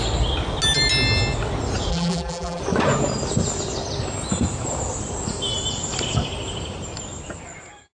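Outdoor nature ambience with faint chirps, a brief high ringing tone about half a second in, and a few sharp clicks, fading out to silence near the end.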